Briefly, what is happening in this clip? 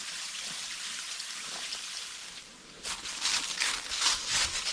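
Small waterfall splashing down a sandstone ledge, a steady hiss of falling water.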